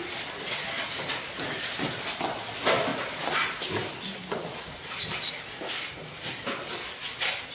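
Shuffling footsteps on a parquet floor and the rustle of a cloth blanket being shaken out and laid over someone, as a string of irregular soft scuffs and clicks.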